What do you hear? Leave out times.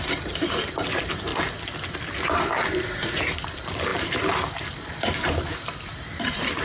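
A wooden spoon stirring chicken pieces and masala in a large metal pot: irregular wet scraping and squelching, with sharp knocks of the spoon against the pot.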